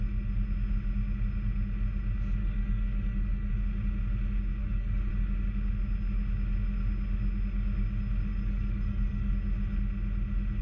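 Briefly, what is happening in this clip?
Bell 206A JetRanger helicopter in flight, heard inside the cabin: a steady heavy low drone with a fast beat from the main rotor and turboshaft engine, and a steady high whine over it.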